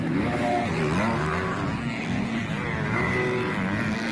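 Several 250cc four-stroke motocross bike engines revving up and down together, their pitches overlapping as the riders open and close the throttle.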